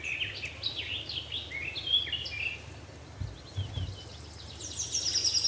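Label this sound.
bird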